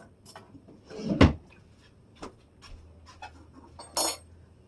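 Scattered clicks and knocks of kitchen things being handled on a countertop. There is a dull thump about one and a half seconds in, and a sharp clatter near the end as an opened tin can of tomato sauce is picked up.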